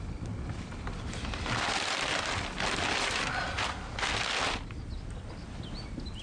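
Newspaper pages rustling and crinkling in three short bursts about a second apart, with faint bird chirps near the end.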